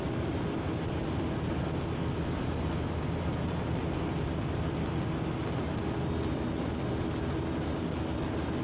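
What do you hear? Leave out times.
Piper Super Cub's piston engine and propeller droning steadily in cruise, with an even, unchanging pitch.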